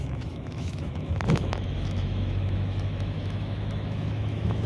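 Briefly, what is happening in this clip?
GAZ Next minibus driving, heard from inside the passenger cabin: a steady low engine drone under tyre and road noise.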